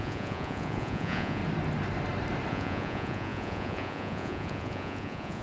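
Steady outdoor rumble with some wind noise, swelling slightly about a second or two in.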